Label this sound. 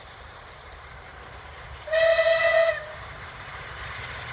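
steam locomotive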